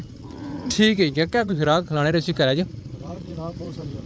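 Cattle mooing in a run of short calls, the pitch bending up and down on each, with fainter calls near the end.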